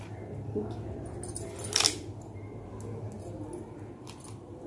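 Beads on rakhi threads clicking and rattling faintly as the bracelets are pulled apart by hand. There are a few scattered small clicks and one sharper click about two seconds in, over a low steady hum.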